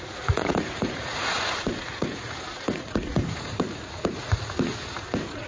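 Fireworks display: a dozen or more sharp bangs of bursting aerial shells, several close together about half a second in, with a spell of crackling about a second in.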